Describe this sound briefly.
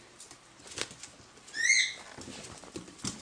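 Chinese crested puppies playing on a wooden floor: claws clicking and scrabbling on the boards.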